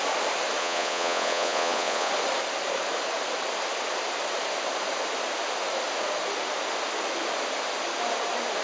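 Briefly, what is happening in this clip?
Waterfall pouring over rock ledges into a pool: a steady, even noise of falling water.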